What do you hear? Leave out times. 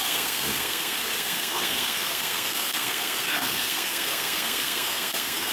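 Shallow rocky creek running steadily, its water rushing over a riffle of stones.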